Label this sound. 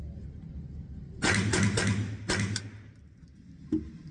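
rifle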